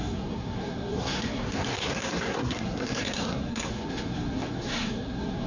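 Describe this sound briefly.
Small clicks and rattles from objects being handled.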